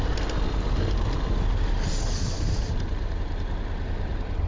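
Honda X-ADV 750's parallel-twin engine with heavy wind and road rumble as the bike rolls over cobblestones and slows to a stop, the rumble fading over the last couple of seconds. A brief high hiss comes about one and a half seconds in.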